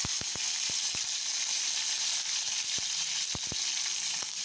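Hot oil in a kadai sizzling with a steady hiss and scattered sharp pops as fresh curry leaves fry in it.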